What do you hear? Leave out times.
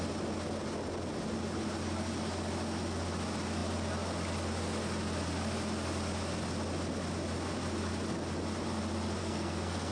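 A boat's engine running steadily under way: a constant low drone with an even hiss over it, unchanging throughout.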